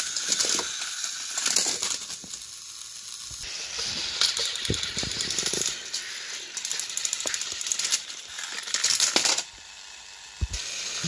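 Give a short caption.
Battery-powered Thomas & Friends toy train engines running against each other on plastic track: small motors whirring with gears and wheels rattling and clicking.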